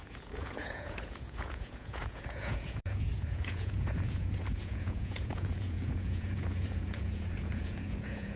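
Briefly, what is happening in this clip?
Footsteps on a gravel path at a walking pace, a stream of short irregular crunches.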